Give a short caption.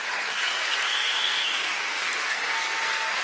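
Large audience applauding steadily, with scattered cheers.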